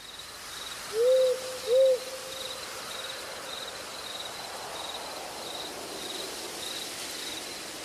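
Night ambience: an owl hoots twice in quick succession about half a second in, over crickets chirping steadily about twice a second.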